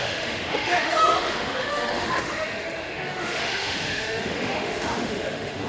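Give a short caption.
Busy gym din: several players' voices calling and shouting over one another, with balls thudding on the hardwood floor, all echoing in a large hall.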